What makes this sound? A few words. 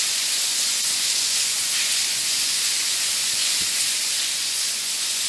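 rain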